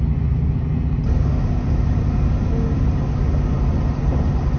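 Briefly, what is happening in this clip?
Steady low rumble of a diesel train running, its higher noise shifting in tone a few times.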